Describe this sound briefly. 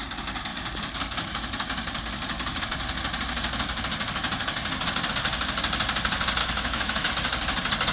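Tractor-mounted wheat reaper at work close up: the tractor engine running with the reaper's cutter bar clattering fast and steadily as it cuts standing wheat.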